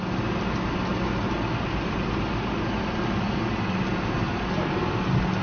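John Deere tractor engine running steadily as heard from inside the cab, the sound coming up as the tractor sets off across the field.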